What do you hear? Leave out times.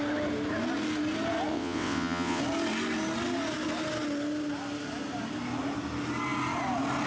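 A pack of AMCA modified race cars with V8 engines racing round a dirt oval, their engines rising and falling in pitch as they go through the turns.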